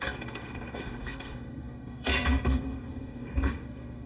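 Kitchenware being handled: a sharp knock about two seconds in, then two lighter knocks and another small one later, over a low steady hum.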